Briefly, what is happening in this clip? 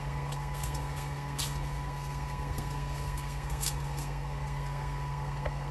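Steady hum of a small electric motor, most likely the bubble machine's fan.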